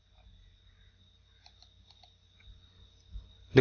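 A few faint, short clicks, three close together about two seconds in, over a low electrical hum and a faint steady high whine. A man's voice starts just before the end.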